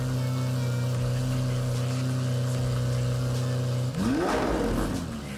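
Lamborghini Aventador's V12 engine idling steadily, then revved twice in quick succession about three and a half seconds in, each rev rising and falling in pitch.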